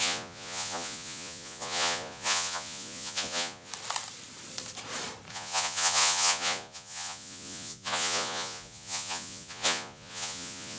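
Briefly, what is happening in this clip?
Handfuls of dry, gritty sand being squeezed, crumbled and let fall by hand: irregular crunching and grainy rustling in uneven bursts, with a few short lulls.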